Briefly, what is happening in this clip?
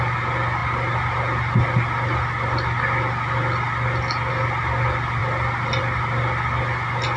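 Person chewing grilled squid off a skewer: faint, scattered mouth clicks over a steady low hum.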